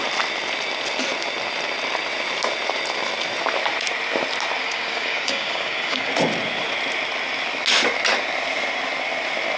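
Creamy sauce simmering around pork neck in an enamelled cast-iron pot, a steady low bubbling with scattered small pops, while a wooden spatula stirs and turns the meat. A sharp knock comes about eight seconds in, with a smaller one just after.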